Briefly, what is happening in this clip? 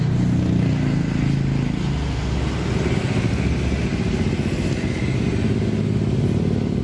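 Hino FM 260 dump trucks' six-cylinder diesel engines running loudly as the heavy trucks pass close at low speed, with motorcycle engines passing among them.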